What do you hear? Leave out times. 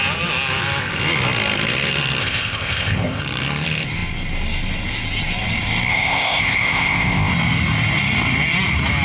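Motocross bikes' engines revving as riders accelerate through the corners, the pitch rising and falling with throttle and gear changes.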